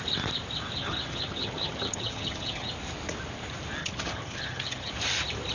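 Insects in the field giving a steady high-pitched drone, with a faster rhythmic chirping of about six pulses a second that fades out about a second in. A few faint clicks sound here and there.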